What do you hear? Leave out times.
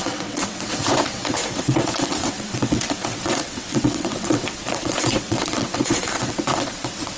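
Plastic Shuang Fei Yan twisty puzzle being turned by hand: its pieces click and rattle in quick, irregular clicks as the faces are twisted.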